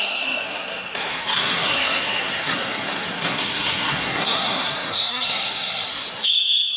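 Indoor basketball game: the ball bouncing on the court and players' sneakers squeaking on the floor, with voices echoing in the hall. Near the end, a high steady tone lasts about a second.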